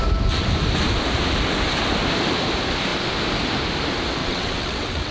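Ocean surf washing onto a sandy beach: a steady hiss of breaking waves, with wind rumbling on the microphone.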